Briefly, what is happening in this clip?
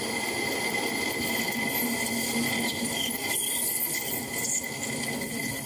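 Home-built lathe running, its spindle turning a nylon rod while a grooving tool cuts into it: a steady high whine with several held tones over a running machine noise. The cut is one where the heat-softened nylon chip builds up on the cutting edge and cannot escape the groove.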